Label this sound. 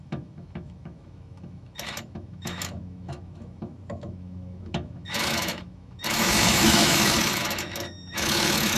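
ratchet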